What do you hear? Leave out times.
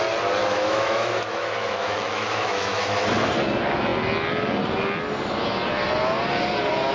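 A pack of MotoGP racing motorcycles with 1000 cc four-stroke engines screaming past. Several engine notes overlap, each rising and falling in pitch as the riders brake, shift down and accelerate through the corner.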